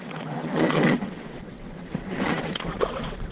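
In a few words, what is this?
fish splash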